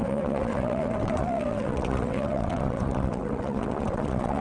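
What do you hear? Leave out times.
A Specialized Rockhopper Comp mountain bike rolling down a dirt singletrack: continuous wind rush and rattling over the camera microphone, with a hum that rises and falls in pitch as the speed changes.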